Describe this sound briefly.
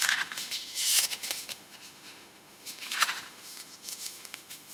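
Paper rustling and crinkling in short, irregular strokes as hands sort and shuffle strips of printed paper stamp ephemera.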